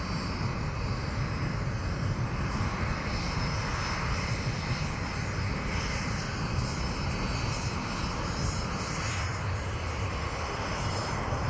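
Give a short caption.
Military jet aircraft engines running: a steady rushing noise with a thin high-pitched whine on top, swelling and easing slowly.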